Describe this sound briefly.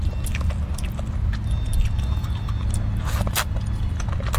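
Close-miked chewing and wet mouth sounds from eating spicy noodles.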